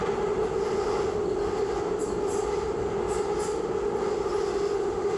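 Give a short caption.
Seoul Metro Line 2 subway train running at speed, heard from inside the car: a steady rumble of wheels and running gear with a constant hum and a few faint ticks.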